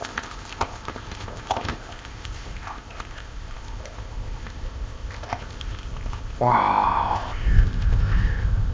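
Low wind rumble on the microphone with scattered small clicks and rustles while a landing net holding a grayling is lifted from the stream. About six and a half seconds in comes a harsh, drawn-out cry, followed by a few fainter ones.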